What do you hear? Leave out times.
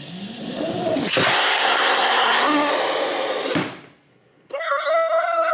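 Central vacuum system running: its suction noise drops away.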